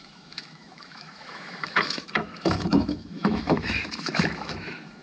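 An irregular run of sharp knocks and dull thumps on a fishing kayak, starting about two seconds in and lasting about two and a half seconds.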